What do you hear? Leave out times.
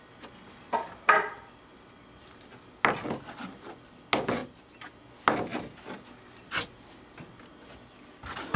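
A hand spreader scraping thick epoxy filler paste over fiberglass, in irregular strokes with a few louder scrapes.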